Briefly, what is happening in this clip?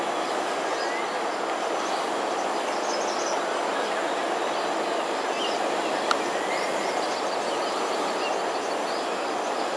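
Steady outdoor background noise with no clear single source.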